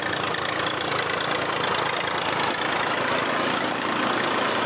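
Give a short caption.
Vintage tractor engine running under load as the tractor climbs a dirt track and passes close by, with other tractor engines behind it.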